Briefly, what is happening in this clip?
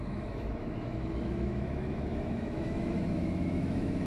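Mercedes-Benz Citaro O530G articulated bus's OM457hLA six-cylinder diesel pulling hard under acceleration, heard from inside the passenger cabin.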